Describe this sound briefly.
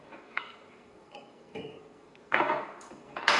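Hand and tool handling at a fly-tying vise while whip-finishing the thread: a series of about eight short scrapes and rustles, each cutting in sharply and fading quickly.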